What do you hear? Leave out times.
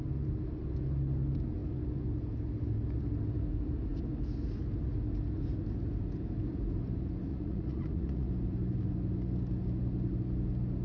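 Car engine running under throttle, heard from inside the cabin as the accelerator is worked.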